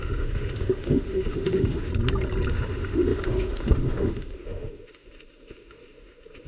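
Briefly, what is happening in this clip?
Water sloshing and gurgling around the camera.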